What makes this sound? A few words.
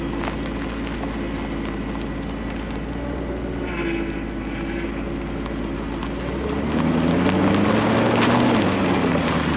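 car engine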